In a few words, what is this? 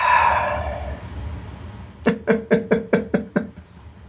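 beard trimmer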